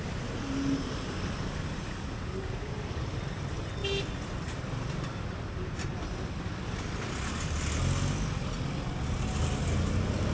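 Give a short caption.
Motor scooter riding through busy city traffic.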